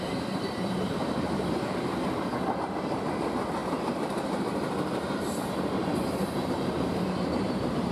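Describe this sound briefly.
A freight train's tank cars and covered hoppers rolling past close by: a steady loud rumble of steel wheels on rail with a rhythmic clickety-clack as the trucks cross the rail joints.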